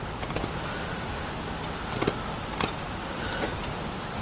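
Sharp scissors snipping through crochet cotton thread: a few quiet, separate snips, two close together about half a second in, two more at about two seconds, and another shortly after.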